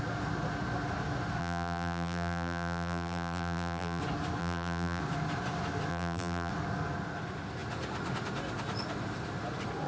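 Steady machine drone with a low rumble and a few steady hum tones. About nine and a half seconds in, a louder steady whine starts.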